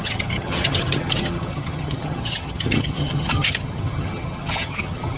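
Screwdriver clicking and scraping on the terminal screws of a 120 V outlet as a wire is fastened to it: a dozen or so small, irregular metallic clicks over a low background rumble.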